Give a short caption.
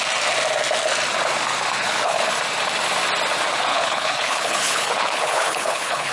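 Steady vehicle noise: a low hum under a rough, uneven hiss.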